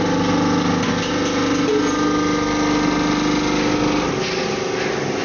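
Hydraulic drum press running: the steady hum and whine of its electric motor and hydraulic pump, with the low rumble dropping and the tone shifting about four seconds in.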